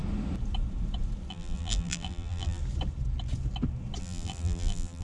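Inside a moving car's cabin: steady low road and engine rumble, with a regular ticking of about two to three clicks a second from the turn-signal indicator as the car turns.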